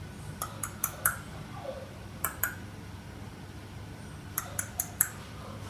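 Sharp tongue clicks in quick runs, four, then two, then four, made to catch a French bulldog puppy's attention over a low, steady room hum.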